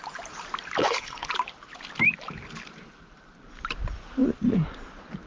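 Irregular knocks and handling noises in a wooden drift boat as fly line is stripped in to land a hooked smallmouth bass. The loudest is a sharp knock with a short rising squeak about two seconds in, and a few short high chirps come near the end.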